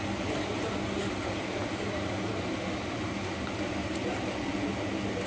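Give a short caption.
Steady mechanical hum with an even hiss, unchanging throughout, with a few faint clicks.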